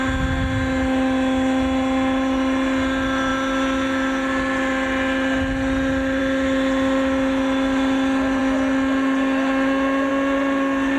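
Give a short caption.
Radio-controlled scale model helicopter's small engine running at a steady high pitch while it hovers.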